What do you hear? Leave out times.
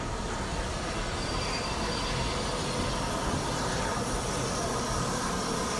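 Steam locomotive 35028 Clan Line, a Bulleid Merchant Navy class 4-6-2, close by with a steady dense hiss and rumble and a few faint steady tones.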